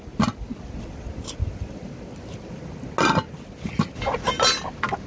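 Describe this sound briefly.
A wood fire crackling with a few sharp pops.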